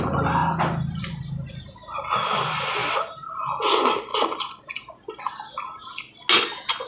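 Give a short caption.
Slurping of instant ramyun noodles and broth, in several bursts.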